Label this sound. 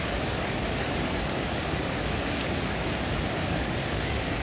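rushing noise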